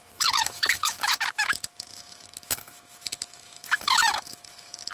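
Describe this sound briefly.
Irregular squeaks, scrapes and clicks from a Roland TR-606 drum machine's case and panel being handled and pressed back together, with short quiet pauses between bursts.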